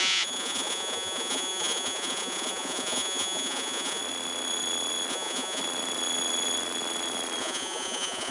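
Steady drone of a Piper Seminole's twin engines heard inside the cabin, with a thin high whine above it. The pitch dips slightly about seven and a half seconds in. A short laugh comes at the very start.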